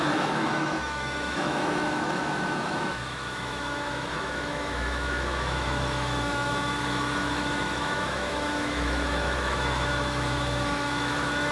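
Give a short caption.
Hoover Turbomaster 1980s upright vacuum cleaner running steadily with its brush roll turning as it is pushed and pulled across carpet.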